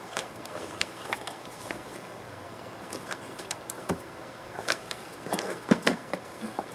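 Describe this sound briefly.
Light scattered clicks and taps of hands handling a laptop's display back cover, pulling its thin wireless antenna cables free and moving the metal hinges.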